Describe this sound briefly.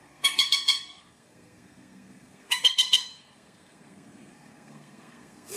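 Common moorhen (mandar) calling again and again.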